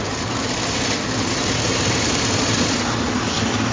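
Industrial sewing machine running, stitching a bias strip folded over cord under a half presser foot for piping; the sewing run eases off about three seconds in over the motor's steady hum.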